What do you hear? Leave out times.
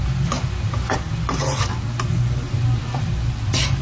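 A spatula stirring diced bamboo shoots and chicken in a non-stick frying pan: a faint sizzle under a steady low hum, with about seven sharp, irregular clacks of the utensil against the pan.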